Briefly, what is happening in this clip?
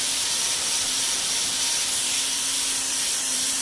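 Angle grinder's disc grinding the tip of a steel chisel.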